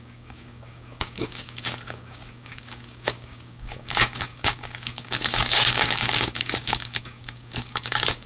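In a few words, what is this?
foil wrapper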